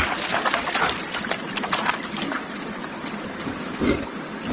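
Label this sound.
water splashing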